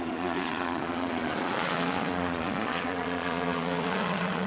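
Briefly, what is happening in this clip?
Helicopter flying overhead: a steady drone of engine and rotor.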